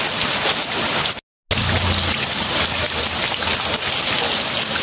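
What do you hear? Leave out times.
Heavy rain falling on a concrete slab and into standing muddy floodwater: a steady, dense hiss of drops and splashes.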